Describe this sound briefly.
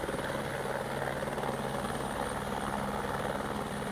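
AS350 (H125) single-turbine helicopter descending, hovering low and touching down, its rotor and turbine running loud and steady with a thin high turbine whine over the rotor noise.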